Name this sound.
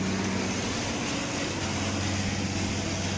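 truck engine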